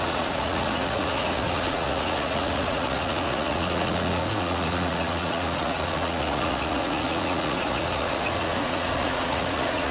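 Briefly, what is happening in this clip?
Super National wheat thresher running steadily while threshing wheat: a constant low mechanical hum under a dense, even rushing noise.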